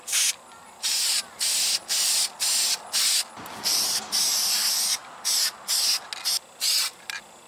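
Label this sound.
spray paint can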